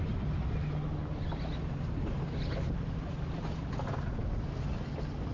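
Boat engine idling in a steady low rumble, with wind buffeting the microphone.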